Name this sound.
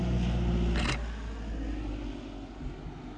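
aircraft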